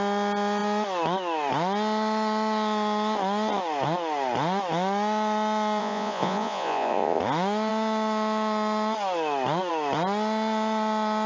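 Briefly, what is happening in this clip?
Two-stroke chainsaw bucking a thin log into short rounds. For each cut the engine revs up, holds at full throttle through the wood, and drops back, about a dozen cuts in quick succession.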